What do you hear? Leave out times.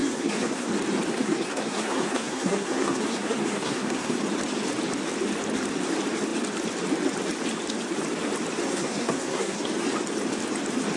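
Steady rushing water noise, even and unbroken, like rain or a flowing stream, with no separate splashes or wave surges.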